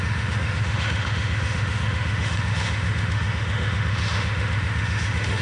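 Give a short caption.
A vehicle engine idling with a steady, low, even throb.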